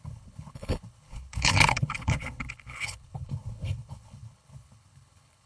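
Rustling and scraping of an animal moving among dry corn stalks and leaves. The sound is loudest for about a second and a half starting one and a half seconds in, with fainter rustles after it.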